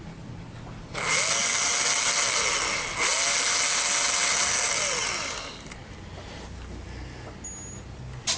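Surgical bone drill boring the first screw hole into a tibia for a bone plate. It runs twice, for about two seconds each time, starting about a second in, and its whine climbs as it spins up and sinks as it winds down. A single sharp click near the end.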